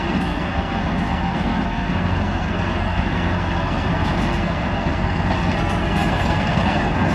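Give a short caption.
A train running steadily and getting gradually louder.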